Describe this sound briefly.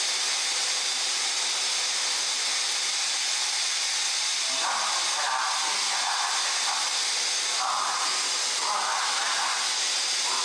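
Steady loud rushing noise of the station's air blower, which the uploader finds very noisy.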